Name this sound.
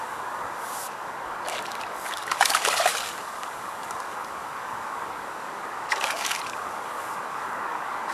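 fish splashing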